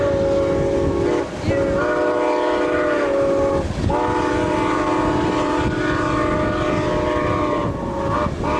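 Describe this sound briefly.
ATSF 3751 steam locomotive's chime whistle sounding a series of long blasts, separated by brief breaks, with the pitch bending as each blast starts and stops. Underneath runs the steady rumble and clack of the moving train's wheels.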